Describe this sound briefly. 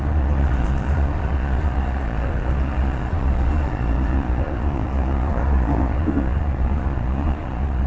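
JR West 221 series electric train running at speed, heard from inside the driver's cab: a steady, even rumble of wheels on rail.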